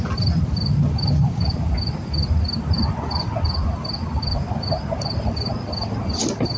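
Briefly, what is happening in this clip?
A cricket chirping steadily.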